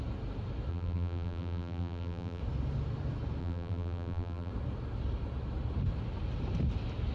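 Low, steady rumble of a car idling at a standstill, heard from inside the cabin, with other cars going by on wet road. Two short thumps come about five and a half and six and a half seconds in, the second louder.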